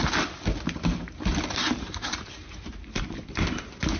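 Outer rear brake pad's stiff spring clips being pressed onto the caliper: a series of irregular sharp metal clicks and knocks, with the rustle of gloved hands handling the parts.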